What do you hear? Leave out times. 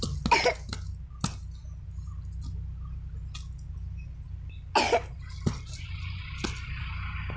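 Hands patting and pressing wet cow dung into flat dung cakes on the ground: scattered small slaps and rustles.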